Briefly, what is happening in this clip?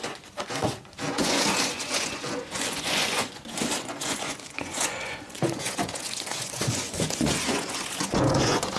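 Plastic cover bag around a PC case crinkling and rustling as hands work a polystyrene foam end cap off it.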